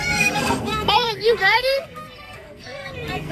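A crowd of children's high voices shouting and calling out over one another, with a brief lull a little after the midpoint.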